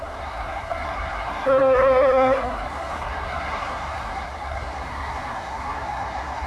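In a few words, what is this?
train horn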